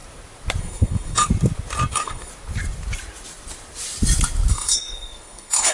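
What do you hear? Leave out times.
Metal camp cookware clinking and tapping as a pot and cup are handled on a wood-burning camp stove.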